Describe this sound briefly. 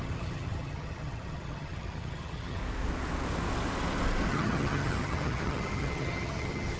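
Road traffic.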